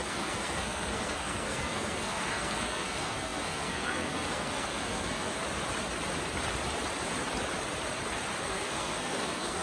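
Pacora River rapids pouring over and between boulders in a small white-water chute: a steady, unbroken rush of water.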